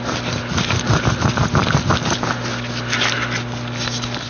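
Worn rear wheel bearing hub from a Subaru Legacy being spun by hand, giving an irregular gritty crackle and clicking: a pretty bad wheel bearing that should not sound like that at all.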